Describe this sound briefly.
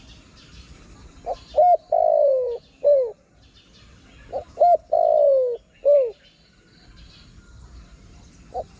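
Spotted dove cooing.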